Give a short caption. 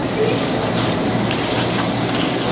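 Cooking utensils clinking and scraping against steel pans as tteokbokki simmering in sauce and a pot of boiling water are stirred. Scattered sharp clinks sound over a steady background hiss.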